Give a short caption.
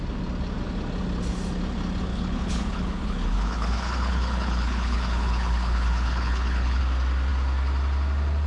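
Heavy vehicle engine running close by on a city street.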